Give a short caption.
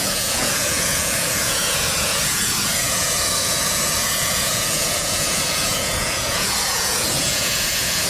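Oxy-acetylene brazing torch flame hissing steadily while a copper refrigerant line is brazed to the condenser's service valve.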